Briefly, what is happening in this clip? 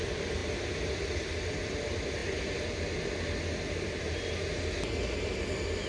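ALe 426 'TAF' double-deck electric multiple unit running: a steady low rumble with faint steady high tones over it.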